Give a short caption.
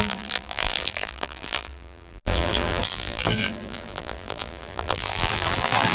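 A car tyre rolling slowly over objects on asphalt and crushing them: sharp cracks and crunches of breaking hard plastic, such as a desk calculator and plastic toys, in several separate bursts.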